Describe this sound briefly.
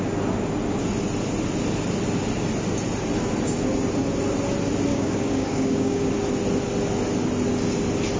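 Steady loud industrial hum and rumble of a 35-tonne induction melting furnace plant as the furnace crucible tilts, with a few steady hum tones held throughout.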